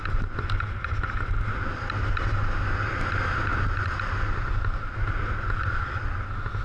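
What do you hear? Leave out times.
Wind rushing and buffeting over a helmet camera's microphone while skiing downhill, over a steady hiss of skis sliding on snow, with scattered small clicks and knocks.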